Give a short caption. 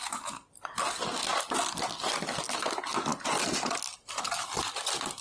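Clear plastic blister packaging crinkling and crackling as it is cut open with scissors and pulled apart.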